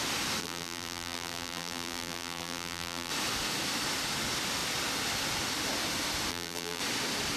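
Water of Minoh Falls, a tall narrow waterfall, pouring down a rock face: a steady, even rush of falling water that does not change.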